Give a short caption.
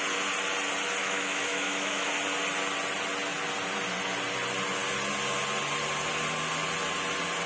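Steady background din: indistinct voices over a constant hum with several steady tones, the level even throughout.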